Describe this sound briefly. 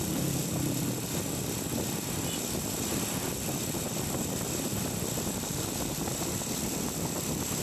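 Motorcycle engine running steadily while riding along the road, mixed with wind and road noise.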